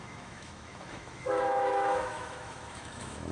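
Diesel locomotive air horn from approaching light engines: one steady blast of just under a second about one and a half seconds in, and the next blast starting at the very end.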